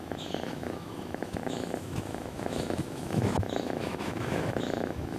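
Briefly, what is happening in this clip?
Tabby-and-white cat purring quietly in its sleep, the purr swelling and fading with each breath.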